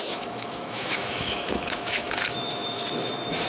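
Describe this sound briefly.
Handling noise on a police body-worn camera's microphone: cloth rubbing over it with scattered clicks and knocks, under a faint steady hum and a few short high beeps.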